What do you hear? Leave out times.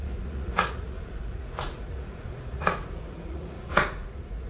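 Kitchen knife chopping a carrot on a wooden cutting board.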